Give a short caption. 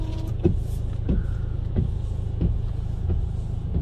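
Cab of a Ford Ranger XLT with its 2.2-litre diesel engine idling as a steady low hum.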